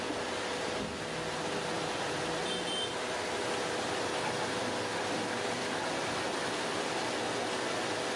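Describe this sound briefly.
A steady mechanical hum over an even rushing noise.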